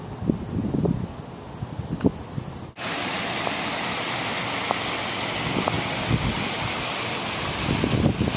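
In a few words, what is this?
rushing noise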